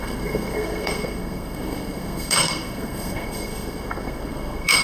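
Kitchen utensils and bowls clinking as they are handled on a countertop: a small clink about half a second in, a louder one near the middle, and a quick double clink about four and a half seconds in.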